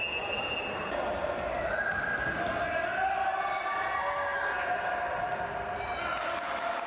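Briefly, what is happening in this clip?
Futsal players and a coach shouting indistinctly in an echoing sports hall. The ball is kicked and bounces on the hard court floor, with sharp thuds.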